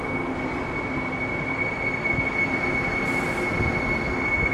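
Taiwan Railways Tze-Chiang express passenger train rolling along the platform, with a steady rumble and a faint low hum. A steady high-pitched squeal sets in just after the start and holds.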